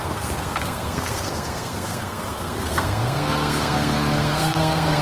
Neckar, Poppenweiler, Deutschland - Sounds of springtime
Sounds of springtime
Baden-Württemberg, Deutschland